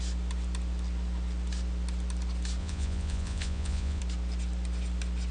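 Steady low electrical hum with faint scattered ticks and scratches of writing.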